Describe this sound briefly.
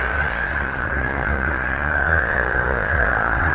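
Eerie continuous drone from a Voyager spacecraft recording of Uranus converted to sound: a deep rumble under a steady high whine.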